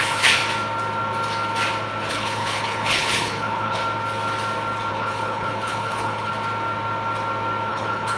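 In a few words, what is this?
surgical machine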